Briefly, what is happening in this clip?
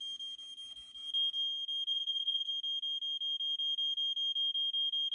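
Piezo horn of a 1983 Gateway Scientific 'Smokey Stover' 4001 ionization smoke detector, sounding a high-pitched tone in a fast pulse pattern rather than a continuous tone. It is a false alarm set off as soon as the battery goes in, with no smoke present.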